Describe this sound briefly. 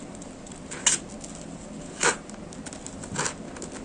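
Large scissors snipping through paper, faint.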